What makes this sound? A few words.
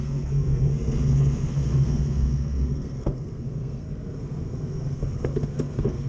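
vehicle engine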